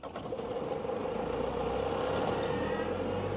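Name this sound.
air compressor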